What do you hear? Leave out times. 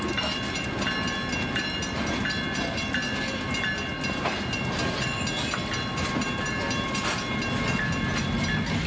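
Train of molten-steel bottle cars (torpedo ladle cars) rolling past on steel wheels: a continuous rumble and clatter of wheels on rail. Steady high metallic tones ring above it.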